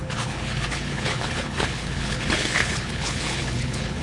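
Disposable diaper rustling and crinkling in quick, irregular scratches as it is fitted and its tabs are fastened.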